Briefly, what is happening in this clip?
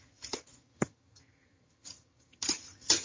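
Knife tip cutting out the stalk of a raw green bell pepper: a series of short, irregular crisp crunches as the blade works through the firm flesh.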